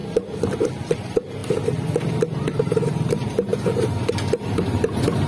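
A wooden pestle pounding spiced wood apple (bel) pulp in a metal pail, knocking against the pail about four times a second. Each knock gives a short ringing note from the metal.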